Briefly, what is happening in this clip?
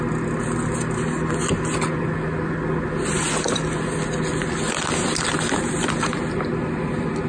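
Plastic snack and pet-treat packets and paper cards crinkling and rustling as they are handled, in short irregular clusters of crackles.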